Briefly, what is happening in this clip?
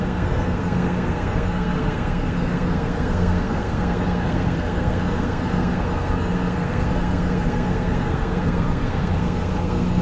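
Light rail train running: a steady hum with a constant low drone under an even rush of noise, holding the same pitch throughout.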